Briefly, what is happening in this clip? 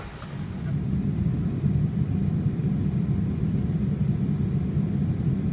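Steady low rumble of a Boeing 787-8 airliner cabin.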